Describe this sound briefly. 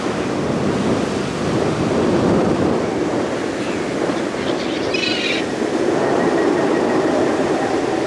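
Baltic Sea surf washing steadily onto a wide sandy beach.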